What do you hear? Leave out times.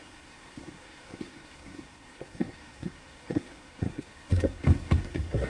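Scattered light knocks and rustles inside a car cabin.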